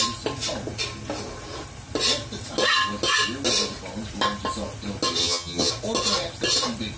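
A metal spoon or ladle clinking and scraping against a pan and bowl as food is stirred and scooped: a quick, irregular run of clinks, some with a short metallic ring, loudest a little after two and a half seconds in.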